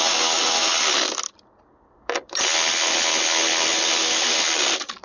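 Power drill with a Torx bit on a long extension, running in two spells of about two and a half seconds each to drive two T30 Torx screws home in the battery bracket. The second spell starts about a second after the first stops.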